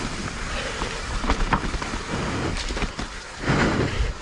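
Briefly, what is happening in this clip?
Mountain bike riding down a wet, muddy trail: tyres rolling over dirt and roots, with a steady rattle and clatter of small knocks from the bike over bumps.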